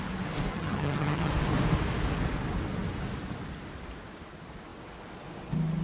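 Choppy bay waters washing against rocks, with wind, a rushing sound that swells about one and a half seconds in and then eases. Under it a steady low drone cuts in at the start and again suddenly near the end.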